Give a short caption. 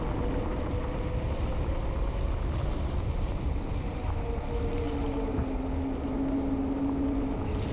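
Mountain bike's knobby off-road tyres humming on wet asphalt at speed: a steady two-tone drone that drifts a little with speed, over wind rushing on the microphone.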